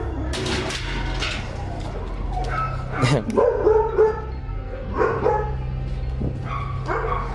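A dog barking repeatedly in short bursts, over a steady low hum.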